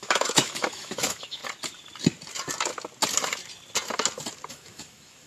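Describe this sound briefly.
Hoes and shovels chopping into and scraping stony soil, an irregular run of sharp strikes.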